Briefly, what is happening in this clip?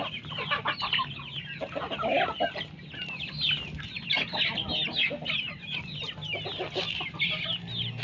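A flock of free-range Philippine native chickens clucking and peeping continuously.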